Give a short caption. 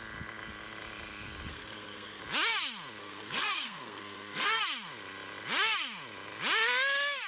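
Traxxas Jato 3.3's two-stroke nitro engine idling.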